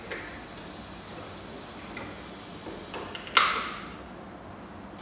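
Hard plastic cabinet parts knocking and clicking as a panel is pressed into the frame's locking slots, with one loud, sharp snap about three and a half seconds in.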